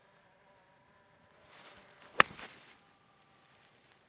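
A golf shot with a 56-degree wedge on a three-quarter swing: a short swish of the club building up, then one sharp click as the clubface strikes the ball, about two and a half seconds in.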